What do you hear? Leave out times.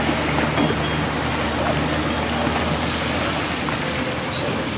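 Steady low motor hum and water noise aboard a bass boat, with scattered light clicks and knocks from handling gear at the livewell.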